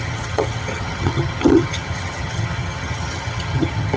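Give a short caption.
A knife blade cutting and crumbling a dry, powdery chalk-like block.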